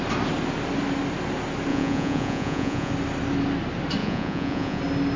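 Car ferry's engines and machinery running with a steady hum and drone, broken by two short sharp clicks, one near the start and one about three and a half seconds in.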